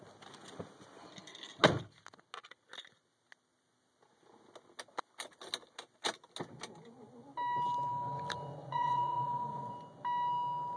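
Car door shut with a thud about one and a half seconds in, then keys clicking and jingling as the key goes into the ignition. Then the 2001 BMW X5's seat-belt warning chime sounds three times, about a second and a half apart, each tone fading away.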